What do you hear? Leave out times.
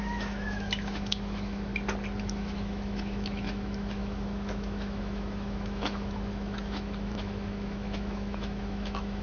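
Close-miked chewing, lip smacks and small wet mouth sounds of people eating fatty boiled pork and crisp lettuce leaves, with scattered clicks, over a steady low electrical hum.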